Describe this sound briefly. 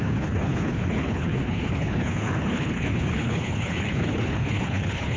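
Sea surf and wind buffeting the microphone, a steady rushing noise.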